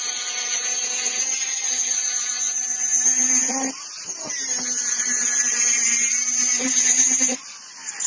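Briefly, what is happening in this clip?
Angle grinder grinding the bevel into a hardened steel knife blank made from an old file: a loud, high grinding hiss over the motor's whine, whose pitch wavers as the disc is pressed and eased. It pauses briefly a few times.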